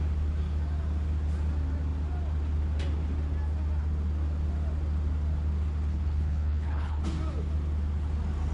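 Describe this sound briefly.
Diesel engine of a medium bus running at low speed with a steady low hum as it creeps over a ferry's steel loading ramp, with scattered clanks.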